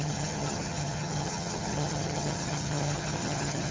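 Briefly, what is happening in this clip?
Kubota Pro688Q combine harvester's diesel engine running steadily as the machine cuts rice, a dense continuous mechanical drone with a low hum underneath.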